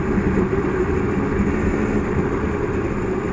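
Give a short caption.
Dirt bike engine running at road speed, with wind rushing over the helmet-camera microphone.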